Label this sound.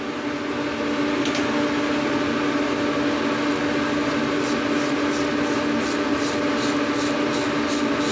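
motor hum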